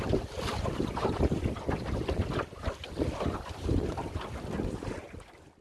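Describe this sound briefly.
Wind gusting over the microphone and water washing along the hull of a small open sailboat, a Drascombe Lugger, sailing through choppy water.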